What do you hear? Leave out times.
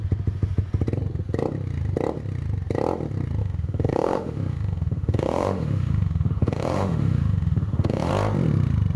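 Motorcycle engine idling through a dual-tip stainless aftermarket exhaust (a Razer copy) with an even, steady pulse.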